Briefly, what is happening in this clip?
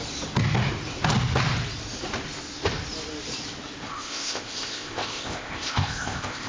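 Aikido throws landing on tatami mats.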